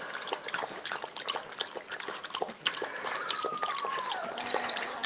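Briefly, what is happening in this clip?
Five-week-old Saint Bernard puppy lapping water from a stainless steel bowl: quick, irregular wet laps and tongue clicks, over and over.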